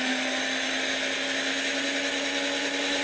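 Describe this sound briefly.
Countertop electric blender running, blending sliced apple, banana, milk and honey into a smoothie.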